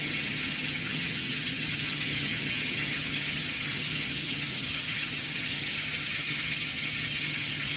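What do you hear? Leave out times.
Heavy rain pouring steadily onto pavement and standing water, a dense, even hiss, heard from indoors through a glass door.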